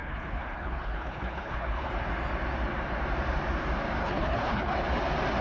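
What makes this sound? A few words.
train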